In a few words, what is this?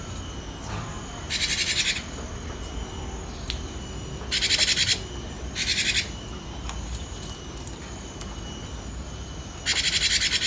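tit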